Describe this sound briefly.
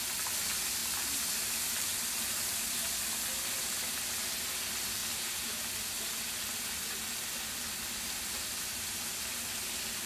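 Chicken strips deep-frying in hot oil in a pan, a steady dense sizzle.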